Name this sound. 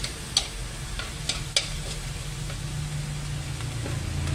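frying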